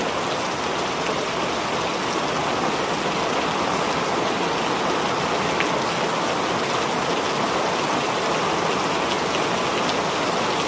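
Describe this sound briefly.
Steady, even rain sound: a continuous rushing hiss with no single drops or breaks standing out.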